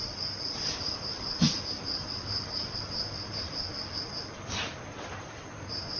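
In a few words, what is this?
insect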